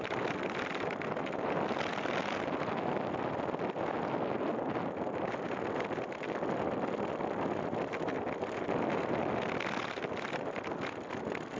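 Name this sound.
wind noise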